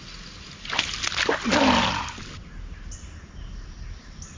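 A fishing rod cast about a second in: line paying out off the reel with a whirring whine that falls in pitch as the spool slows, lasting about a second and a half.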